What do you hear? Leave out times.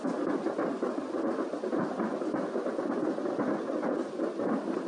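Aerial fireworks shells bursting in quick succession: many bangs and crackles overlap into a continuous, dense rumble with no pauses.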